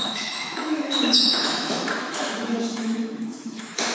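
Celluloid-type table tennis ball being struck back and forth in a rally, a quick run of sharp clicks off the bats and table, each with a short high ringing ping. Voices in the background.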